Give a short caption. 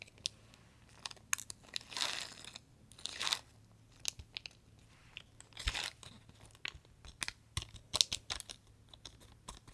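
Fingers poking and pressing into a crunchy slime topped with Fimo clay slices and little crunchy bits, making irregular crackling clicks and pops throughout.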